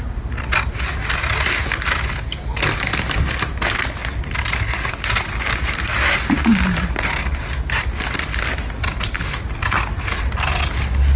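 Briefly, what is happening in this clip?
Large fabric shears cutting through dotted pattern paper.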